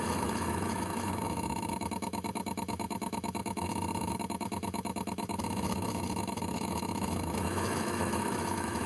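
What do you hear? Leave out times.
Radio-controlled model boat motor running steadily.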